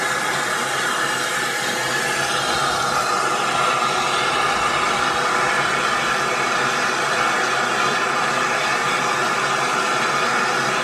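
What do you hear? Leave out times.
A standing South Eastern and Chatham Railway steam locomotive, hissing steam steadily.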